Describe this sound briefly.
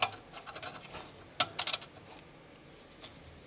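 Irregular small metallic clicks and ticks as a screw with a wavy washer is started by hand and turned with a 1/8-inch Allen wrench into a drive motor's mounting plate.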